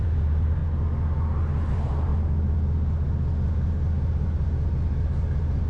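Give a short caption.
Diesel locomotive engine running steadily under way, a constant low drone.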